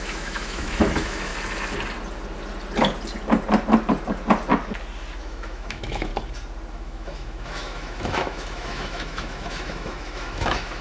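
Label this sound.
rain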